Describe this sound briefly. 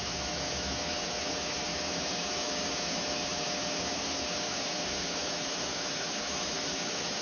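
DMG MORI CMX1100V vertical machining center high-speed milling with an end mill: a loud, steady spray-like hiss over a steady low hum.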